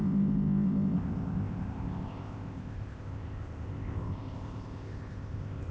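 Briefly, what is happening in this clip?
Road traffic going by.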